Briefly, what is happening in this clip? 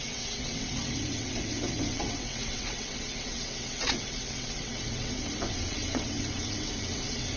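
A pancake sizzling in an oiled nonstick frying pan: a steady hiss, with a few light clicks of a spatula against the pan.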